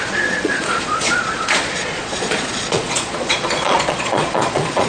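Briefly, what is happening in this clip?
Paintbrush dabbing and tapping against a stretched canvas on an easel: a run of light, irregular taps and clicks.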